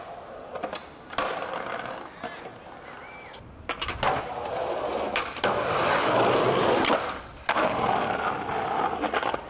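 Skateboard wheels rolling over pavement, the roar swelling and dropping across several runs, with sharp clacks of the board now and then.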